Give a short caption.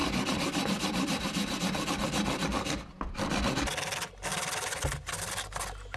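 Handsaw cutting through a black plastic air-inlet duct fitting in rapid back-and-forth strokes.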